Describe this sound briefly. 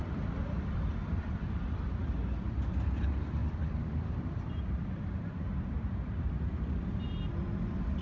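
Dense road traffic at a busy junction: a steady rumble of car, auto-rickshaw and motorcycle engines and tyres.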